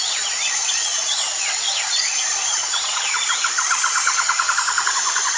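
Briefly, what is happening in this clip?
Outdoor nature ambience: a steady, high, evenly pulsing insect trill runs throughout, with birds chirping here and there. A rapidly pulsing call in a lower register comes and goes several times.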